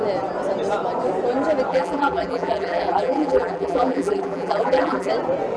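Speech only: several voices talking over one another in a steady chatter.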